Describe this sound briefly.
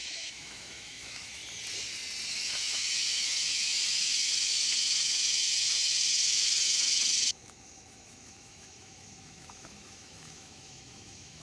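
Loud, steady high-pitched buzzing of forest insects.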